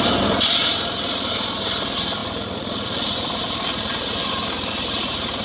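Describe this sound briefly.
Engine of a homemade portable log-sawing rig running steadily, its sound shifting abruptly a few times.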